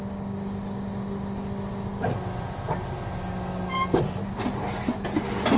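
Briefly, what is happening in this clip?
Electric motor and hydraulic pump of a fly ash brick-making machine running with a steady hum.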